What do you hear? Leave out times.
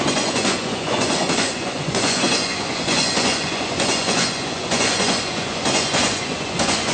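Freight train wagons rolling past at speed, their wheels clattering over the rail joints in a fast, steady clickety-clack.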